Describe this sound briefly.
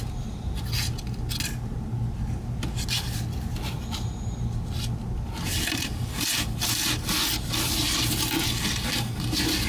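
Gold diamond tennis necklaces being handled: irregular small clicks and rustles as the chain links shift and fingers rub over them and the cloth.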